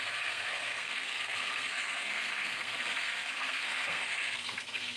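A whole fish deep-frying in a wok of hot oil: a steady, loud sizzle of vigorously bubbling oil.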